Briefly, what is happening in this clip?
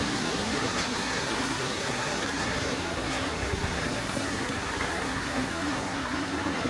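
Street traffic, with the engine of a large road vehicle such as a bus or truck running.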